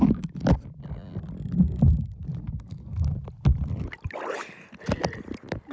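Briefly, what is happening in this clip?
Underwater pool audio from a camera carried on a swimmer's neck: muffled low rumbling and knocks of water and body movement against the camera.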